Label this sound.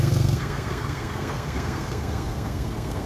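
vehicle engine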